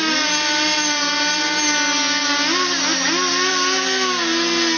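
Two-stroke chainsaw running at high revs as it cuts into a large log, its engine pitch dipping and wavering about three seconds in.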